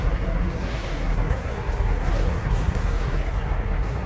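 Steady background noise, a low rumble with hiss and no clear events.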